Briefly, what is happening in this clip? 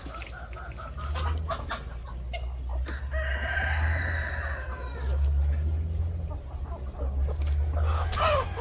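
A flock of chickens clucking and calling.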